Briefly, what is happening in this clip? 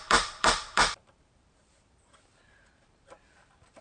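Hammer driving nails through a stick into wooden planks.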